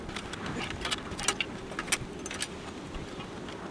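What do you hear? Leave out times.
New SRAM 8-speed bicycle chain being threaded by hand around the rear cassette and through the pulleys of a new SRAM X3 rear derailleur.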